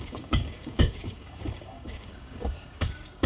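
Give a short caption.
About ten sharp knocks of hand tools striking at uneven intervals, the work of prying and knocking fittings loose during boat repair.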